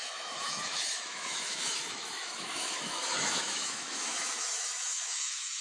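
Fighter jet's engine noise as it flies past in an aerobatic display: a loud, steady rush with a sweeping, phasing quality. The deep rumble drops away about four and a half seconds in.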